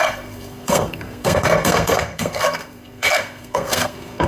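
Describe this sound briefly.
Perforated metal slotted spoon scraping and stirring dry-cooked minced-meat (keema) filling around the bottom of a metal pan, in about ten quick, irregular strokes. The keema has been cooked down without oil until its water has fully dried off.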